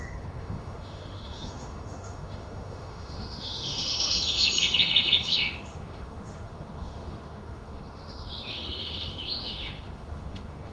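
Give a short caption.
Outdoor summer wildlife ambience.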